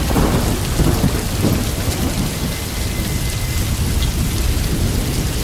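Steady rain ambience, an even hiss with a low rumble underneath.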